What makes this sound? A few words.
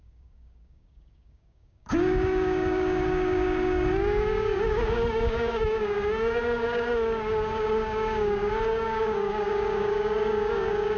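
drone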